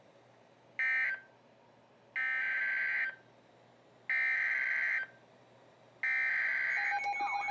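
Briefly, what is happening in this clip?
NOAA Weather Radio SAME data bursts, harsh buzzy chirps: three short end-of-message bursts.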